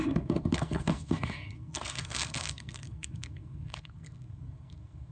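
Rapid hand taps as a drum roll for about a second and a half, then the crinkle of a squishy's clear plastic packaging being handled, tailing off into faint rustles.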